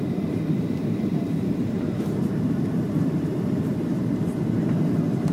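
Steady low cabin noise inside a Boeing 737-700 on approach with its flaps extended: the airflow and the CFM56 turbofans blend into an even rumble, heard from a window seat by the wing.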